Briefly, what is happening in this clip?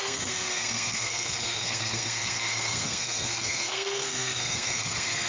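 Electric angle grinder with an abrasive disc grinding rust off a bill hook's curved steel blade.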